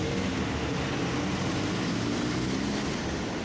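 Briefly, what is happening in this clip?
Busy city road traffic.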